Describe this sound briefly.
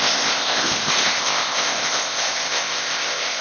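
Pressure washer jet spraying water onto a van's side panels and wheel.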